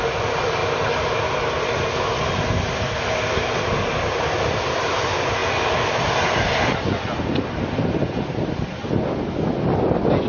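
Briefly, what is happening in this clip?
Irkut MC-21-300 airliner's geared turbofans running at low power as it taxis, a steady rumble.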